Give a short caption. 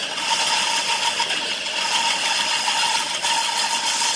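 Bandsaw running and ripping through a round log section, a steady whine over the hiss of the blade in the wood.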